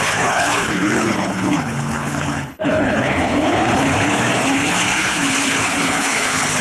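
Mega truck's engine revving hard and rising and falling in pitch over and over as it runs the dirt course. The sound drops out for an instant about two and a half seconds in, then the revving carries on.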